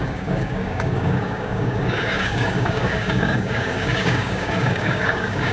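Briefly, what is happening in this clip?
A big pot of thick tomato gravy for shahi paneer simmering over a wood fire, bubbling with an uneven low rumble.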